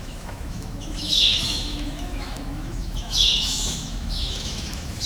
Ħaġar Qim temple, Malta - sparrows under tent
Ħaġar Qim temple, Malta, the place is covered by a big tent, which protects not only the temple against erosion, but also gives shelter to many sparrows.
(SD702, DPA4060)
Il-Qrendi, Malta, 6 April 2017